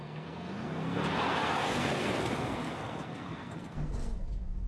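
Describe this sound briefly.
Mercedes-AMG G63's twin-turbo V8 engine running.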